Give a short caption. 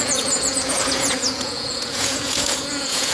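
Many bees buzzing as they forage on flowering mustard, a steady low drone. A steady high-pitched trill runs over it.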